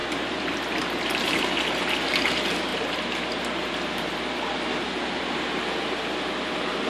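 Water sloshing and splashing in the chamber of a koi pond vortex / radial-flow filter separator as a plastic bucket is lifted out of it, over a steady rush of water. The splashing is loudest about one to two seconds in.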